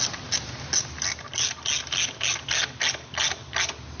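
Hand socket ratchet clicking in short strokes, about three clicks a second, as bolts are run in to fasten the water pump to the engine block.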